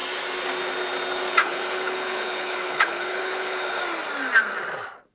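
Several high-speed countertop blenders (Domo, Magimix, Moulinex and Vitamix) running together, grinding peanuts into peanut butter. They are switched off one after another with a click of the controls at a time, and each motor winds down with a falling whine. The last one stops about four and a half seconds in.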